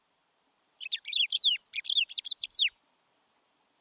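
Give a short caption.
Black-throated saltator (bico-de-pimenta) singing.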